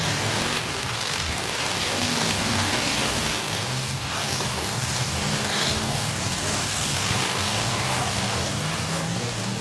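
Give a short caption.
Several full-size demolition derby cars' engines revving hard over one another, their pitch rising and falling, with occasional bangs as cars collide. Voices from the crowd sound underneath.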